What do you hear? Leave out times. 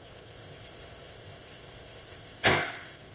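Screwdriver working Torx screws out of a car's plastic side-mirror housing: a dozen or so irregular clicks and knocks of tool, screws and plastic.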